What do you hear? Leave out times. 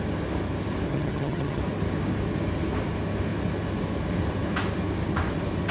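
Indesit IDC8T3 condenser tumble dryer running on high heat: a steady rumble from the turning drum and motor, with a few sharp clicks scattered through it.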